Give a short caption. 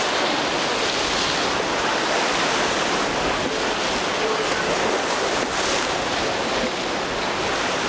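Rough surf and breaking waves churning steadily, with wind buffeting the microphone.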